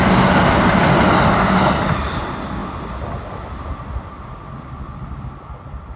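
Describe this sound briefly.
A Kintetsu 2610 series + 1200 series express train passing through the station without stopping, wheels rumbling and rushing on the rails.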